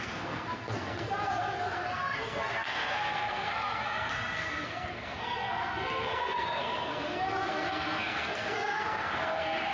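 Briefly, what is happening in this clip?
Ice hockey game in an arena: a steady mix of high-pitched voices of players and spectators shouting and calling out. Scattered sharp knocks and slaps come from sticks, the puck and the boards.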